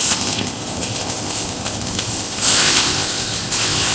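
Sausages sizzling on the grill rack of a small coal-fired Hexi stove, a faint steady hiss that grows louder for about a second near the end.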